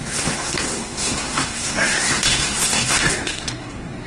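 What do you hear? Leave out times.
A dog rummaging in a cardboard box.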